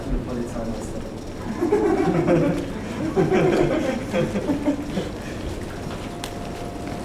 Passage Airport to Trainstation, Frankfurt am Main, Deutschland - Corona Anouncement
Another recording of this aisle, now some people are passing, some policeman passes by talking (what is he doing there, meaning me with the recording device), again the anouncement is made that people should not be in masses - which would have been a good reminder at the main station at this day but not here, in this very empty hall...